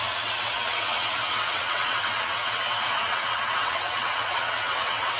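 Compressed air from a hose nozzle blowing steadily into a cutaway refrigeration oil separator, making an even hiss as it sprays oil through the housing. The air stands in for refrigerant gas being separated from the compressor oil. The hiss starts abruptly.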